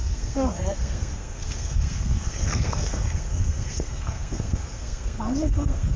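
Wind buffeting the microphone in a steady low rumble, over the flowing water of a small creek. A short murmur of a voice comes about a second in, and another near the end.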